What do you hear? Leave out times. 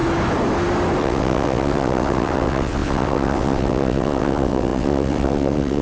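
Kawasaki Z1000SX's inline-four engine running at highway speed, its note drifting slowly up and down with the throttle. A steady rush of wind and road noise runs under it.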